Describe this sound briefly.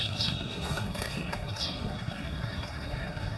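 Doves cooing in repeated low, wavering phrases, with other birds chirping and whistling at a higher pitch.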